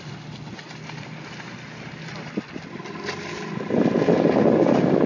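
Small outboard boat motor running steadily at low speed, with wind on the microphone. About three and a half seconds in, a much louder rushing noise sets in over it.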